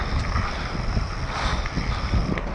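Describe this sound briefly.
Wind rushing over the microphone, with a mountain bike's tyres and frame rattling over a rocky dirt trail at speed: a steady loud rumble broken by frequent sharp clicks and knocks.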